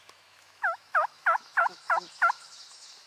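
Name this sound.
wild turkey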